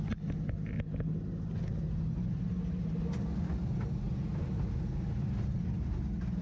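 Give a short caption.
Old Willys truck's engine running with no muffler under the cab floor, heard from inside the cab as the truck drives.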